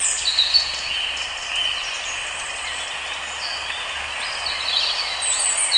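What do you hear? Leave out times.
Many forest birds chirping and trilling over a steady background hiss.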